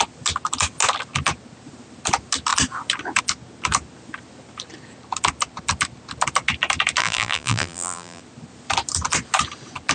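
Computer keyboard typing: irregular runs of short keystrokes with brief pauses between them.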